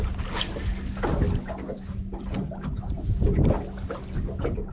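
Wind rumbling on the microphone over a steady low hum from the boat, with a few light knocks.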